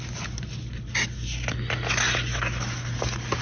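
Soft rustling of a paper sticker sheet, with a few light taps and a sticker being peeled off its backing, over a faint steady low hum.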